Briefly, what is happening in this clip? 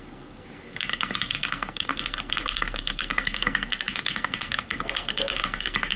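Continuous fast typing on a custom mechanical keyboard: a Project Keyboards Sirius case with a POM plate and 2 mm case foam, lubed and filmed Tealios v2 linear switches, lubed stabilizers and GMK keycaps, keystrokes following one another quickly.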